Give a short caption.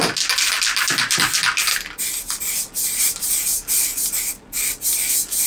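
Aerosol spray-paint cans hissing in many short bursts with brief gaps between strokes.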